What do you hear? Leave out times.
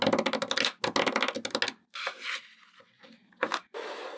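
Small magnetic balls clicking sharply as they snap onto one another, one at a time and sometimes in quick runs. Between the clicks are stretches of rubbing, rattling noise.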